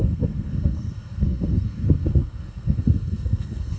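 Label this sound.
catcher's mitt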